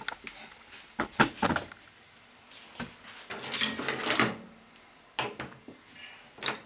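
Kitchen utensils handled on a worktop: a string of knocks and clatters, loudest about a second in, with a longer rattling clatter around three to four seconds in and a few more knocks near the end.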